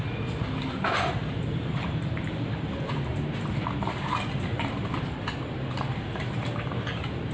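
Hand rubbing a wet masala paste into pieces of pomfret in a steel bowl: soft squishing with irregular light clicks against the bowl, the loudest about a second in.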